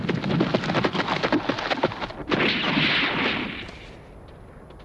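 A fast clatter of knocks for about three seconds, then a louder burst of hissing noise that dies away about a second and a half later.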